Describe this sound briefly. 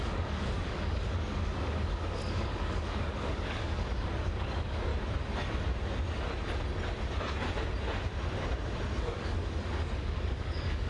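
A heavy freight train of tank cars rolling past: a steady rumble of steel wheels on the rails, with light clicks and rattles from the cars.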